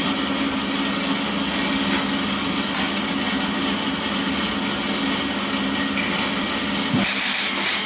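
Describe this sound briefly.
Electric arc welding a tack weld on steel box-section framework.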